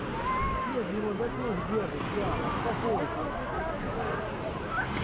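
Crowded beach: many overlapping voices of bathers, with calls and shouts, over the steady wash of small waves breaking at the shore.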